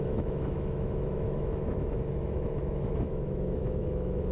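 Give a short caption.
Ram pickup's Hemi V8 exhaust droning steadily while cruising, heard from the truck bed along with wind and road noise.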